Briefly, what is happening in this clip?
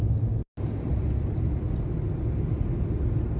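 Steady low rumble of a car's road and engine noise heard inside the cabin while driving on a snow-covered highway.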